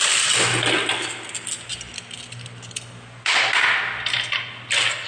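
Balls clattering down a wooden marble run, rolling and bouncing over the bumped wooden ramp and spiral track as a rapid rattle of clicks. It comes in three batches, each starting suddenly and fading: at the start, about three seconds in, and about four and a half seconds in.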